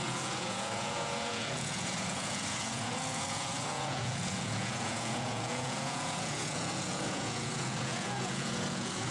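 Engines of several demolition derby cars running and revving together, a loud steady din with pitch rising and falling as the cars are driven around the arena.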